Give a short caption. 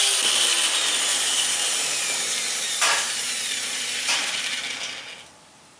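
Angle grinder winding down after finishing a cut through expanded steel mesh.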